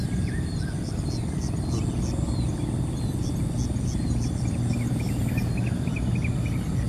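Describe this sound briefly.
Insects chirping in fast repeating pulses, with scattered short chirps, over a steady low rumble.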